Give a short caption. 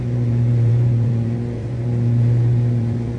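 Cabin drone of a twin-engine propeller plane in flight: a loud, steady low hum.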